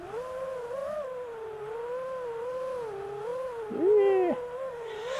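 Brushless electric motor and propeller of an FPV aircraft in flight: a steady whine whose pitch wavers up and down with the throttle.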